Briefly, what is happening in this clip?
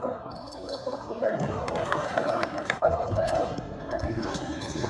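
Indoor basketball game: a basketball bouncing on a hardwood court as it is dribbled, with voices calling out across the hall throughout.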